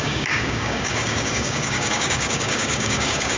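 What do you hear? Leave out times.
Coloured pencil rubbing and scratching on paper in steady shading strokes.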